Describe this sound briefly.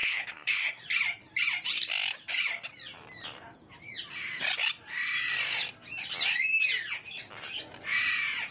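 Parrot squawking: harsh, repeated calls in short clusters with brief pauses between them.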